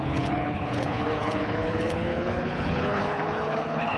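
Several racing saloon cars' engines running hard together on a race track, their overlapping engine notes slowly rising in pitch as they accelerate.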